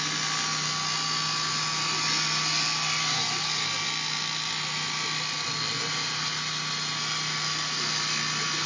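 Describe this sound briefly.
Electric shearing handpiece running steadily as it cuts through a vicuña's fleece: a constant hum with a thin, steady high whine above it.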